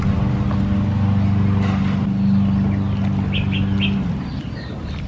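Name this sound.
birds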